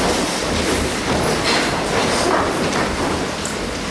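A seated congregation rising to its feet: many chairs scraping and knocking on a wooden floor at once, with shuffling feet and rustling clothes, a dense steady clatter.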